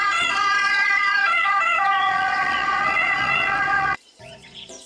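Emergency-vehicle siren on an ambulance sounding loudly, its pitch stepping up and down. It cuts off suddenly about four seconds in, and fainter short tones follow.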